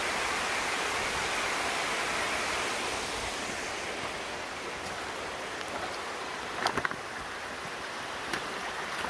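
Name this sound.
waterfall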